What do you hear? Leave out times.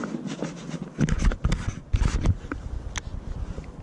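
Irregular scraping, rustling and knocking of the angler's rod, reel and clothing handled close to the camera microphone.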